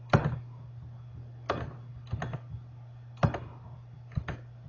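Computer mouse clicking: seven sharp clicks at irregular spacing, two of them in quick pairs, as grid areas on the map are marked walkable. A steady low hum runs underneath.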